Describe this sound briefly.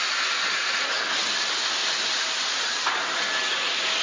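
Automatic sugar packing and baling line running: a steady hiss and machine whir with a few faint high tones and occasional light clicks.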